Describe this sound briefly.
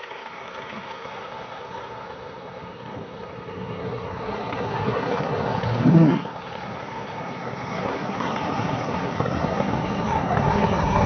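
British Rail Class 31 diesel locomotive with its English Electric V12 engine working hard under power as it approaches and passes, growing steadily louder, with a high whine rising in pitch.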